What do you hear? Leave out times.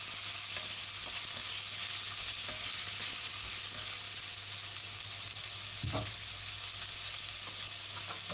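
Diced onions sizzling steadily in hot oil in an enamelled pot, stirred with a wooden spatula.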